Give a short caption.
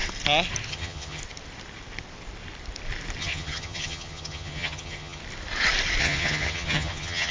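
Skis swishing over snow in irregular surges.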